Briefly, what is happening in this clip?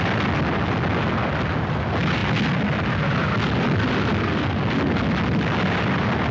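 Massed British artillery barrage: many guns firing and shells bursting in a dense, unbroken din, with a few falling whistles heard in it.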